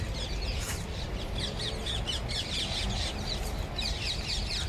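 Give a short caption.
A large flock of rose-ringed parakeets calling, many short high-pitched squawks overlapping without a break.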